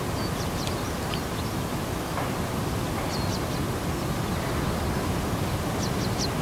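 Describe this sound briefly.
Steady background rushing noise with faint, short high chirps of small birds, in a few brief clusters.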